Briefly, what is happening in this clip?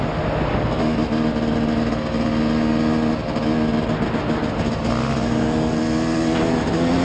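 Scattered quiet knocks and scuffs.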